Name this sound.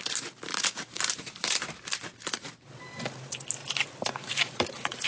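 slime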